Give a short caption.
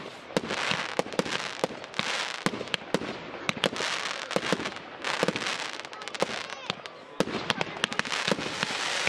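Fireworks display: a quick succession of sharp bangs from bursting shells.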